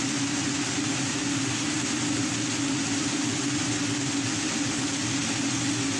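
Kitchen extractor fan running: a steady hum with an even hiss.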